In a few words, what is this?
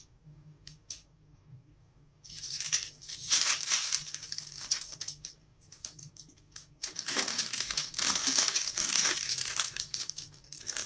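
paper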